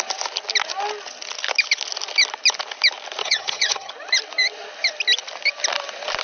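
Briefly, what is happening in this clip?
Doll packaging being handled: a rapid run of clicks and short high squeaks from cardboard and plastic as a doll is worked free of its backing card.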